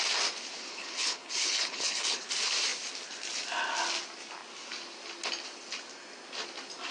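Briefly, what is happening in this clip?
A plastic aquarium screen lid and its wrapping being handled and taken apart: irregular rustling and crinkling with light plastic clatters and a few sharp clicks.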